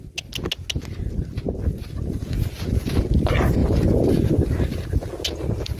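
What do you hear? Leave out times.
A horse being lunged on grass.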